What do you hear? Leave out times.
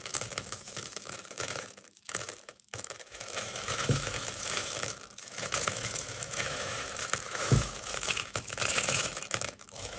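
A large heap of mixed sewing buttons, mostly plastic with some metal, being scooped and sifted through by hand, making a dense continuous clatter of small clicks as they slide and fall against each other.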